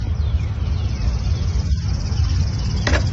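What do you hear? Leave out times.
Outdoor yard ambience: a steady low rumble, like wind on the microphone, under faint bird chirps.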